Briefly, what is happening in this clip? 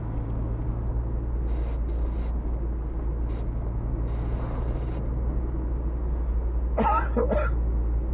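Car driving, heard from inside the cabin: a steady low engine and road rumble, its hum rising and falling in pitch as the car pulls away and changes speed.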